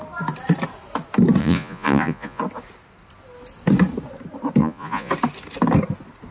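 Irregular clicks, knocks and rattles of a small battery being handled and seated in a plastic battery compartment, with its wire connectors pushed onto the terminals.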